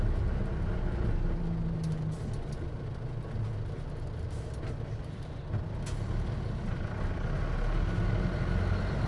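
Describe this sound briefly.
Mitsubishi Fuso Aerostar city bus with a manual gearbox, heard from inside the cabin while running. The engine note rises and falls several times as it pulls, shifts and eases off, with a few short sharp air-brake sounds.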